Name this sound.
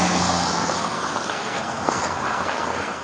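car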